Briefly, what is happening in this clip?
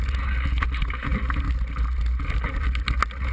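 Wind buffeting the microphone of a bike-mounted camera during a fast mountain-bike descent: a steady loud rumble, with frequent small knocks and rattles from the bike jolting over a rough grassy track.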